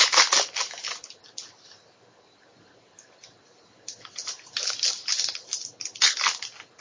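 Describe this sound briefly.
Football trading cards being handled by hand, with the packs' foil wrappers crinkling and the cards rustling as they are slid and shuffled through.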